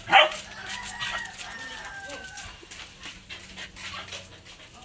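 A dog barks twice in quick succession, then a rooster crows, much quieter than the barks, in one long call lasting about a second and a half.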